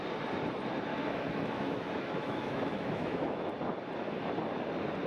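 Twin-engine jet airliner passing low on landing approach, its turbofan engines giving a steady roar with a faint steady whine in it.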